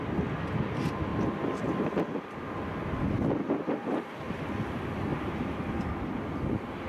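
Freight train of tank cars rolling past: a steady rumble of steel wheels on the rail.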